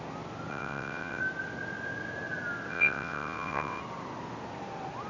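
Electric motor of an FMS Cessna 182 1500mm RC plane whining in flight: the pitch climbs about a third of a second in, holds, sinks slowly, then climbs sharply again near the end. A short high beep sounds about halfway through.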